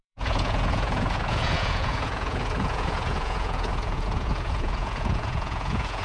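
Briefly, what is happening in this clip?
Massey Ferguson 35's three-cylinder diesel engine running steadily while pulling a two-furrow mounted plough through the ground.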